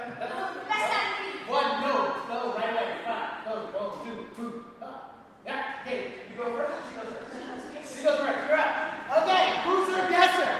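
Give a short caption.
People talking.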